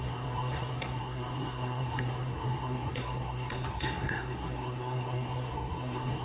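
Steady low hum with a few light plastic clicks and taps, clustered around the middle, as a plastic juice bottle's screw cap is twisted off and bottles and caps are handled.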